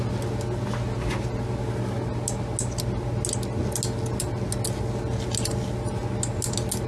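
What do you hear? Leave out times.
Light, sharp clicks of small chrome parts from the bobbin case assembly of a Singer Featherweight 221 as they are handled and turned in gloved fingers. There are two single clicks early.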